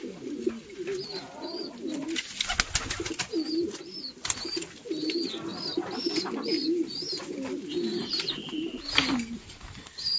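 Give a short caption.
Domestic pigeons in a coop cooing continuously, several birds overlapping, with a short high chirp repeating over and over above them.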